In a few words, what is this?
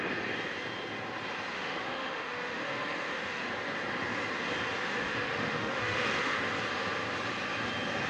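jet engine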